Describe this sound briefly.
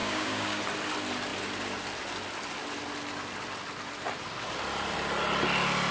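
City street traffic.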